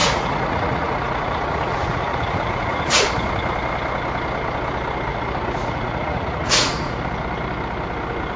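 Semi truck's air brakes giving three short, sharp hisses of air about three seconds apart, over the steady idle of its diesel engine. The brakes are being set and released to find which one is sticking.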